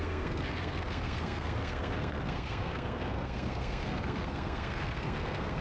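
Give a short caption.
Racing kart engine running hard on track, its pitch rising and falling with the throttle through corners and straights, with wind rushing over the onboard microphone.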